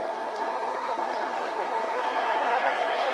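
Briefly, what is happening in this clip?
Steady whirring hiss of small radio-controlled boats running on the water.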